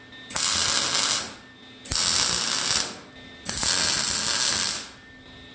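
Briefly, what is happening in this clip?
Lincoln 110-volt MIG welder on shielding gas stitch-welding a steel diamond-plate patch into sheet metal: about fifteen short bursts of sizzling arc crackle with brief pauses between them. The welds are kept short, about an inch each, so the heat does not warp the thin metal.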